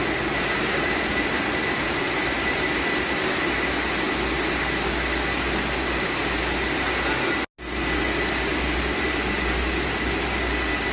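Steady machinery noise from running French fries production equipment, with a low hum and a thin steady high whine. The sound drops out for an instant about seven and a half seconds in.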